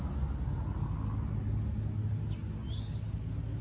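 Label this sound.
vehicle engine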